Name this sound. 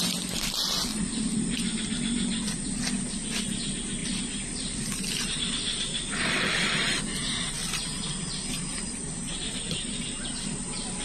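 firewood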